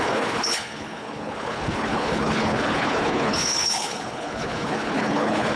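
Steady mechanical din with a low hum from a reverse-twist hexagonal wire mesh machine. Two brief high metallic squeaks come through, about half a second in and again about three and a half seconds in.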